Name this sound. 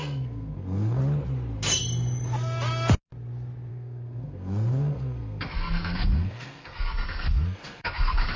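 car engine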